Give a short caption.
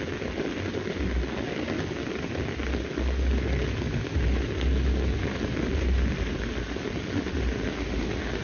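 Heavy rain falling steadily on grass and vegetation, a continuous even hiss, with irregular low rumbles coming and going throughout.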